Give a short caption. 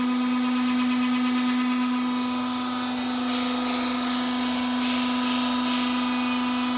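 Vertical paper scrap baler's hydraulic power unit running with a steady, pitched hum.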